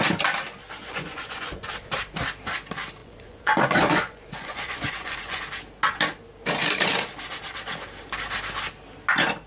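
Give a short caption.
Plastic PC case parts being scrubbed with a soapy sponge and handled in a stainless steel sink: the sponge rubs, and the plastic pieces clatter irregularly against each other and the steel.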